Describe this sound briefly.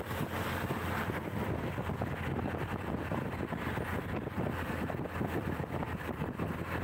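Steady engine and road noise heard from inside a moving auto-rickshaw, its small engine running at a constant pace under the rumble of tyres and passing traffic.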